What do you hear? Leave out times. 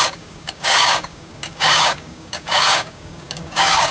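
Round file rasping across the cutters of a chainsaw chain as it is sharpened by hand.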